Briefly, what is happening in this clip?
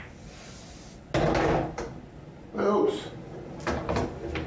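Pool shot.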